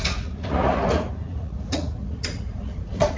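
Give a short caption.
Oven timer alarm beeping.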